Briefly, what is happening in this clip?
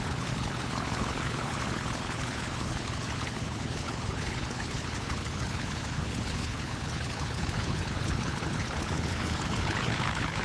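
Piston engines and propellers of vintage biplanes taxiing past, a steady low engine drone.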